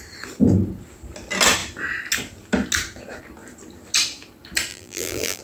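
Close-up eating sounds: mutton soup sipped from a steel ladle, then scattered sharp mouth smacks and clicks of chewing, about half a dozen in a few seconds.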